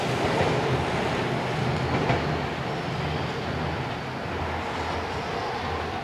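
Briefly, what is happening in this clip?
Meitetsu electric train moving away along the track, its wheel and running noise fading steadily as it recedes.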